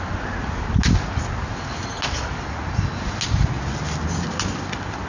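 Five faint, sharp clicks at an even pace, about one every second and a bit, over a quiet outdoor background.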